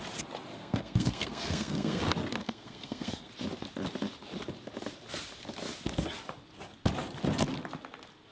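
Handling noise: irregular knocks, thuds and scuffs, with footsteps, quietening near the end.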